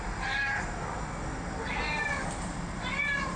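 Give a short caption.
A domestic cat calling at a gecko it is watching on the wall.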